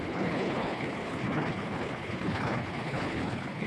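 Surf washing in the shallows with wind buffeting the microphone, and splashing from legs wading through the water.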